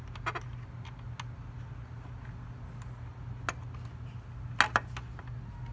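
Small metal clicks and taps as the metal mounting bracket of an Asahi windshield and the mirror stem are handled and fitted onto the scooter's handlebar mount: a short cluster about half a second in, a few single ticks, then two sharper clacks in quick succession near the end. A steady low hum runs underneath.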